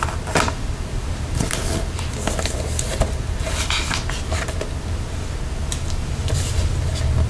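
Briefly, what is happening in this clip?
Close-up hand sounds of gift wrapping: wrapping paper rustling and crinkling.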